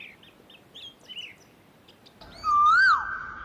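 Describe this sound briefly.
Birds chirping in short, scattered calls.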